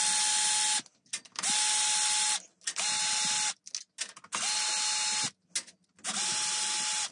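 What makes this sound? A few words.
power drill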